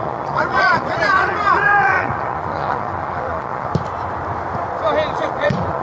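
Distant shouts of football players calling to each other on an open pitch, over steady outdoor noise, with two sharp thuds, the second and louder one near the end.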